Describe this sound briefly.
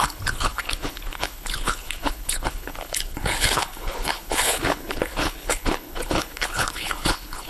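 Biting and chewing a watermelon-shaped jelly with a crisp outer shell: many small crunches and crackles in quick succession throughout.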